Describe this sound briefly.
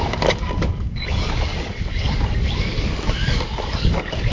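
Arrma Senton 3S brushless electric RC short-course truck driving hard on sand, its motor and spinning tyres rising and falling in loudness with the throttle, over a heavy low rumble.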